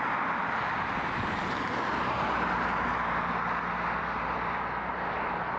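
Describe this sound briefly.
Boeing 777-300ER's GE90 jet engines running at taxi power: a steady rushing noise that swells and eases a little.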